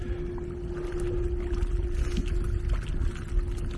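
Wind rumbling and buffeting on the microphone, with a faint steady hum throughout.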